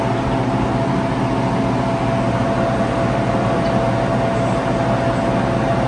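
Steady machine hum from a home freeze dryer, with a faint steady high whine over it.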